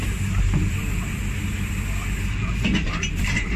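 Lobster boat's engine running steadily with wind hiss, the trap hauler hauling in rope; a few knocks and rattles near the end as a wooden lobster trap comes up onto the rail.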